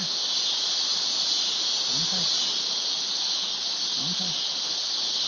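Steady evening chorus of crickets and other insects, a continuous high-pitched hiss. A short, low, arching call repeats about every two seconds behind it.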